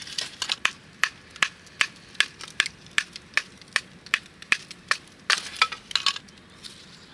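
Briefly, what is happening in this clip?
Batoning firewood: a wooden baton striking the back of a knife blade driven into a split of wood.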